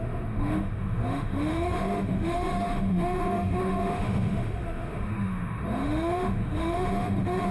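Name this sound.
car engine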